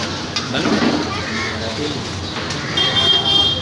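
Busy street ambience with people talking in the background, a single sharp click about half a second in, and a brief high-pitched tone about three seconds in.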